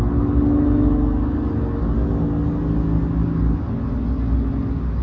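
BMW M2 Competition's twin-turbo straight-six running steadily while the car is driven, with a low road rumble. The engine note drops slightly about three and a half seconds in.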